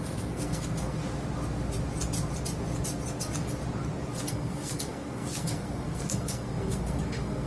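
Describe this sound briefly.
Grooming shears snipping through a Yorkshire Terrier's coat in short, irregular clicks.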